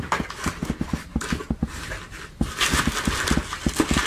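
Crumpled brown packing paper and bubble wrap crinkling and rustling as a hand pushes into a cardboard box, a fast, irregular run of small crackles.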